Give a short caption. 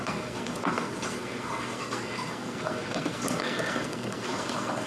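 A handful of sharp, irregular clicks from working a laptop's mouse and keys.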